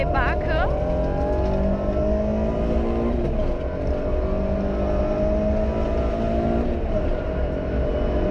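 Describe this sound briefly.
Suzuki Swift Sport rally car's engine heard from inside the cabin, driven hard: its pitch climbs steadily and drops at each upshift, again and again, with a few lifts off the throttle.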